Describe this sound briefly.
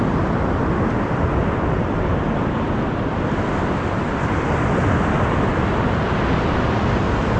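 Steady road and wind noise of a car driving along, an even rush with no breaks.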